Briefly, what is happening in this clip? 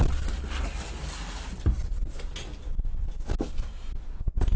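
Cardboard case and shrink-wrapped card boxes being handled.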